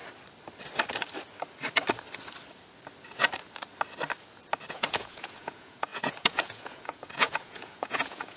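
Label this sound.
knife on wood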